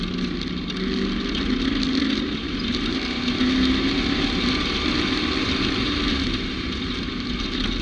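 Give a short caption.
Kawasaki Mule utility vehicle engine running steadily under way.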